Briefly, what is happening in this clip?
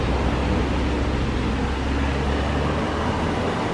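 Narrowboat engine running steadily at low speed, a low, even hum.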